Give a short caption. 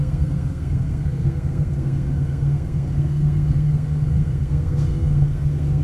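Steady low hum of a running motor or engine.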